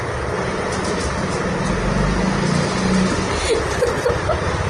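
Puppies play-fighting, one giving four short, high yips in quick succession about three-quarters of the way through, over a steady low background hum.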